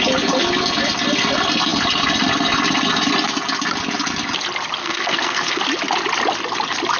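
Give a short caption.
Water trickling and pouring into a plastic drum fish pond, with small splashes.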